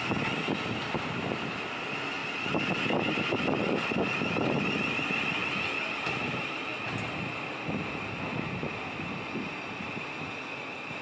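Thameslink Class 700 (Siemens Desiro City) electric multiple unit running past the platform as it arrives and slows, with wheel-on-rail rumble and a steady high whine. The sound fades gradually as the train slows.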